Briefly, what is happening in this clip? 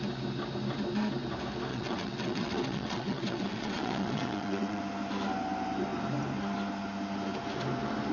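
Prusa i3-style 3D printer running a print, its stepper motors whirring and whining.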